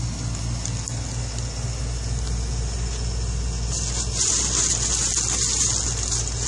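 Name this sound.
cat tunnel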